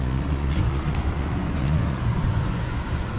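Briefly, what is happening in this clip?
A steady low mechanical hum, like a running motor or engine, with no change in level.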